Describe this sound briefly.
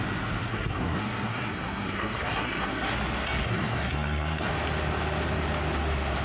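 John Deere backhoe loader's diesel engine running steadily.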